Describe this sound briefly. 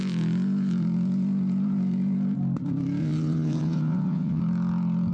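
Rally cars at speed on a gravel stage.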